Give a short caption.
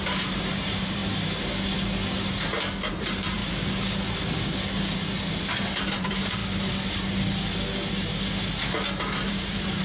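Fiber laser tube cutting machine cutting a metal pipe.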